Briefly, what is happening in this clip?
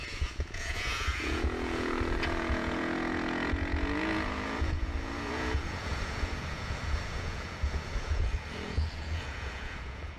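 Dirt bike engine running hard on a trail ride.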